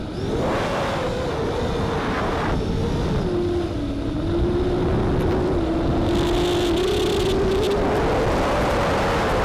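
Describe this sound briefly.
FPV quadcopter's brushless motors and propellers (ZMX 2206-2300 motors on a 4S pack) whining.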